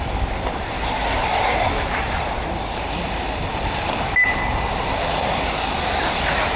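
1/8-scale electric RC off-road buggies racing, heard as a steady hiss of motors and tyres with outdoor noise. One short, loud, high beep sounds about four seconds in.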